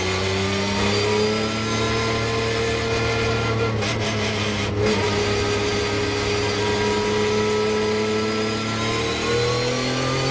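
Porsche 911 GT3 Cup race car's flat-six engine heard from inside the cockpit, pulling in second gear at around 4,000 rpm, its pitch climbing slowly and rising again near the end.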